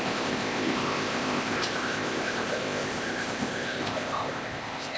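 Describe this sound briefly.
Steady rush of water flowing along a log flume's channel.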